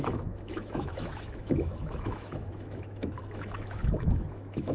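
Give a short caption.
Double-bladed kayak paddle dipping into the sea stroke after stroke, with splashing and water swirling at each stroke. A steady low hum runs underneath.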